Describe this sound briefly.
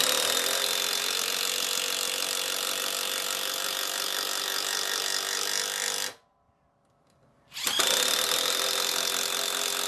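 Bosch GDR 12V-105 12-volt cordless impact driver impacting as it drives 6×70 mm wood screws into timber.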